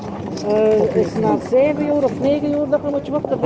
Aalst, België - Local market
Grote Markt, Nieuwstraat, Hopmarkt. Long walk in the local market, taking place on Saturday morning. At several times, we hear the elderly talking to each other.